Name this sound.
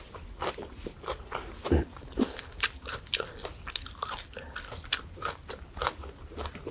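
chewing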